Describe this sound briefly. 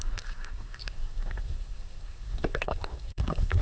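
Water gurgling and sloshing around an underwater camera, with a low rumble and scattered sharp clicks and knocks.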